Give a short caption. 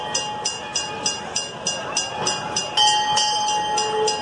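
Steam passenger train rolling slowly past.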